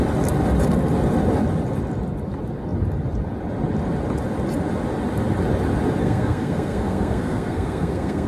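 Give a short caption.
Ocean surf and wind buffeting the microphone, a steady low rumble that swells and eases.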